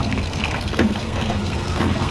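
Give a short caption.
Garden-hose water running through a 3D-printed Tesla turbine and trickling out of its unsealed housing and shaft onto wet pavement, a steady pouring sound.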